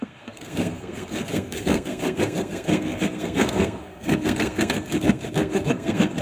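Hand saw cutting into a ceiling board overhead with quick back-and-forth strokes. The sawing starts about half a second in and breaks off briefly a little past the middle.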